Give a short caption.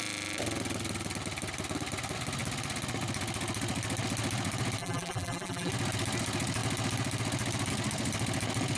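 Harley Sportster-based 650cc single-cylinder land-speed racing engine running, loud and steady.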